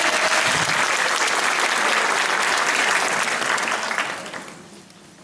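Audience applauding, a steady clapping that dies away about four to five seconds in.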